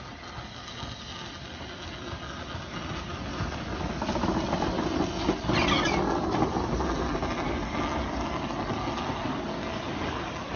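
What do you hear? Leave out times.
Southern Railway S15 class steam locomotive No. 847 running along the line and drawing away.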